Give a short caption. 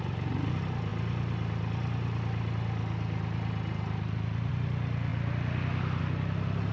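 Triumph Rocket 3's inline three-cylinder engine under way on the road. Its note climbs as it pulls.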